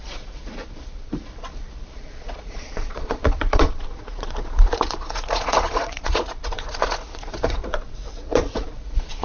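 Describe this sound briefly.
Hands opening and handling trading card boxes and packs: plastic wrapper crinkling with many irregular sharp clicks and taps of cardboard and cards.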